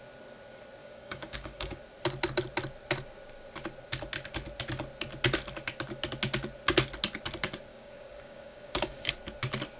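Typing on a computer keyboard: quick runs of keystrokes, a pause of about a second and a half, then a second, shorter run.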